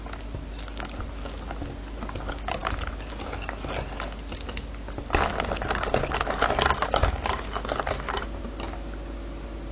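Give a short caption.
Wire whisk stirring thick, wet chocolate batter in a glass bowl: soft sloshing and scraping with small clicks of the wires against the glass.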